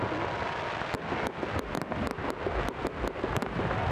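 Aerial fireworks bursting overhead in a fast series of sharp bangs, about three a second, over continuous crackle and low rumble.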